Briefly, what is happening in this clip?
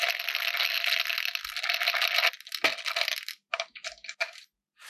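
Small hard round candy balls pouring out of a plastic jar into a dish heaped with more candy balls, making a dense clattering rattle. The pours come as several long streams separated by short pauses, with a few single clicks in between.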